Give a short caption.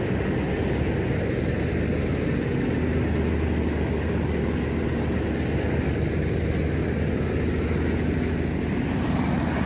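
Bandit Beast horizontal grinder running steadily under load, its Cat diesel engine humming as the machine grinds wood down to sawdust.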